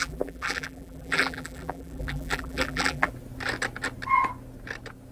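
Irregular rubbing, scraping and soft clicks as a newborn puppy is rubbed in a towel and handled, with one brief squeak about four seconds in, over a steady low hum.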